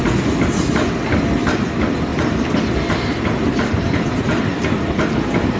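Stair-climber machine running, its revolving steps clattering in a steady rhythm of about three clicks a second over a low rumble.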